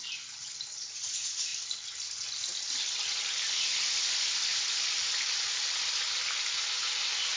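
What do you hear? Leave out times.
Marinated chicken pieces going into hot oil in a frying pan and deep-frying, a loud sizzle.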